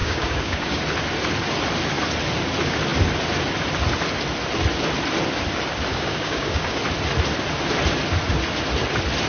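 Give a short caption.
Steady rain falling, a dense hiss full of fine drop ticks, with irregular low buffeting from wind on the microphone.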